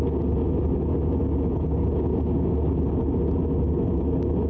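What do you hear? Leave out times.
Steady low drone of airliner cabin noise in flight, the engines and the airflow along the fuselage.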